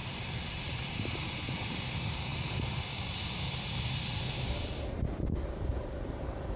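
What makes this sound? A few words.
campfire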